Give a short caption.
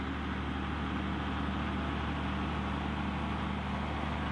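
Diesel engines of two John Deere tractors, a 9560R and a 6215R, running steadily under load while pulling reversible ploughs.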